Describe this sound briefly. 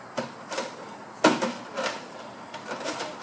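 Irregular knocks and rattles of a plastic enrichment toy on a rod as a giraffe grabs and tugs it with its mouth, the toy clattering against the rock wall.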